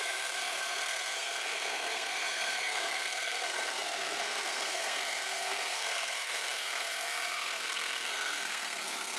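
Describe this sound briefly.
Power tools cutting aluminium for an intercooler.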